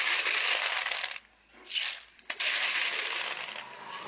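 Snail shells tipped by the ladleful into an empty steel wok, clattering and rattling loudly against the metal in several pours with short pauses between. The clatter stops about three and a half seconds in.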